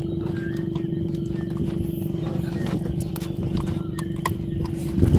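Small boat engine running steadily with a fast, even chug.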